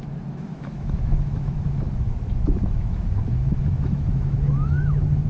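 Wind buffeting the microphone over open water, with a steady low hum that drops away about half a second in and comes back about three and a half seconds in. A short rising-then-falling chirp sounds about four and a half seconds in.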